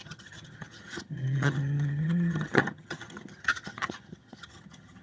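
Cardboard box being opened by hand: scattered light scrapes and taps of the packaging, with a man's short hum, steady then rising in pitch, a little over a second in.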